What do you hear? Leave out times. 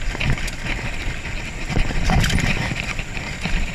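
Mountain bike ridden fast down a dirt forest trail: the tyres rolling and the bike rattling.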